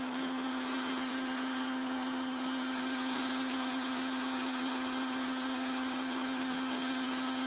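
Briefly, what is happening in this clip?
Vacuum running with its hose held at the entrance hole of a bald-faced hornet nest, sucking up the hornets as they come out: a steady rushing with a steady low hum.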